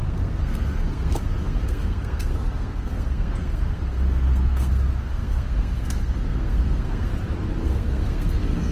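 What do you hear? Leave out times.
City street ambience: a steady low rumble of traffic.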